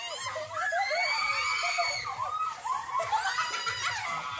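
Several people screaming and shrieking at once in high voices, with overlapping cries that rise and fall in pitch and some long held shrieks.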